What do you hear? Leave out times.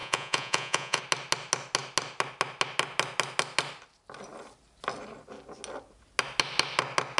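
A small hammer tapping rapidly and evenly on a small steel buckle part, the taps coming in long runs with short pauses between them.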